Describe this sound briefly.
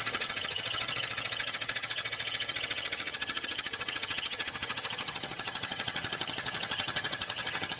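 Early flat-base Mamod SE1 toy steam engine running fast under steam: its oscillating brass cylinder gives off a rapid, even chuffing that runs together into a steady mechanical rattle.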